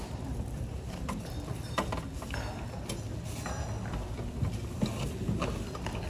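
Background sound of a large sports hall: a steady low hum with scattered light knocks and taps.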